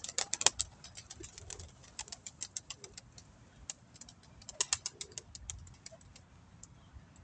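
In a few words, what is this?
pigeon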